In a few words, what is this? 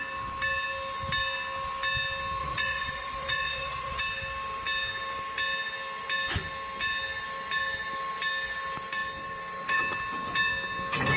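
steam locomotive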